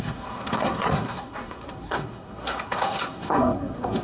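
Broken wooden boards and planks from a demolition clattering and knocking as they are picked up and handled on a debris pile: several separate knocks, the loudest a little past three seconds in.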